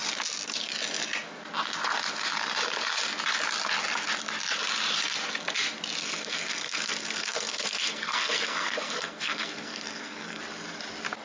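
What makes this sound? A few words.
sticker sheet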